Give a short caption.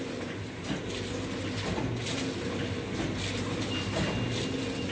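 Automatic paper plate (pattal-dona) making machine running, its press dies cycling with repeated knocks over a steady machine hum as pressed plates come out on the conveyor.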